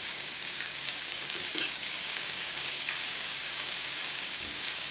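Consommé-dipped birria tacos sizzling steadily as they fry on a hot cast iron griddle.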